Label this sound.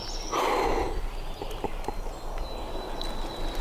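breath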